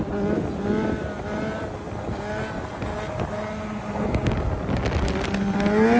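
Motorcycle engine running at a steady speed, its pitch wavering a little, then rising as it revs up near the end.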